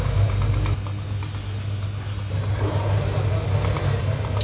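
Steady low machine hum, with a deeper rumble under it that fades about a second in, and a few faint clicks.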